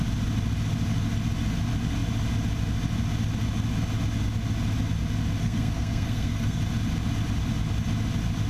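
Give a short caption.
Piper Warrior III's four-cylinder Lycoming piston engine and propeller running with a steady drone.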